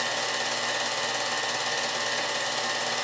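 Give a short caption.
Home-movie film projector running: a steady mechanical whir with a fixed set of tones.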